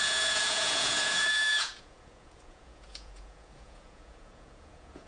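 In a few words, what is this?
cordless drill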